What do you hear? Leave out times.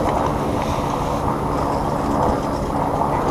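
Steady rush of wind on the microphone while riding an old Doppelmayr chairlift.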